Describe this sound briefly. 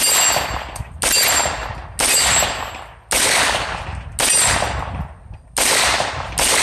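An FM9 AR9 9mm AR-style carbine is fired.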